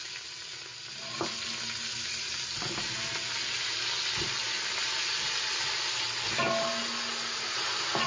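Hot oil sizzling in an aluminium pressure cooker as pieces of beef trotter are added by hand on top of fried onions and ginger-garlic. The sizzle grows stronger after about a second and a half, with a few short knocks as pieces go in.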